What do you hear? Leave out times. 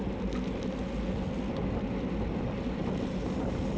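Steady wind rush buffeting the microphone of a handlebar-mounted camera on a racing bicycle at speed, with a low rumble from the road and tyres.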